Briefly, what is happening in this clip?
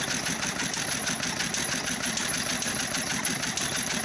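Old Kyowa-type medium-speed single-cylinder stationary farm engine running steadily after start-up, with a rapid, even firing beat.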